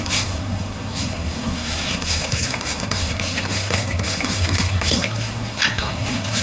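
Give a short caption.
Soft rustling and crackling of a hand working through damp, coily hair, with scattered faint crackles over a low steady hum.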